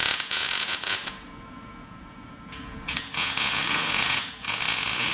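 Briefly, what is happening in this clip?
Wire-feed welder arc crackling and spitting as it welds steel frame parts.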